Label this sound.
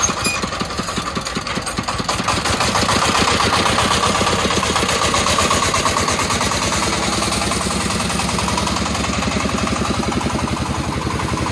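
diesel engine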